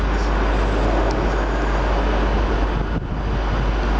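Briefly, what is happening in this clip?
Steady vehicle noise with a heavy low wind rumble on the microphone, as a Northern Rail class 323 electric multiple unit approaches from a distance.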